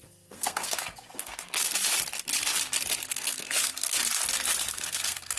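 Foil blind-box bag crinkling and tearing as it is pulled open by hand, a dense run of crackles starting about half a second in and getting louder.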